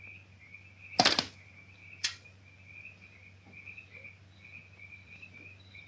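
Crickets chirping steadily in the night, broken by two sharp clatters: a louder one a little over half a second in and a shorter one about a second later.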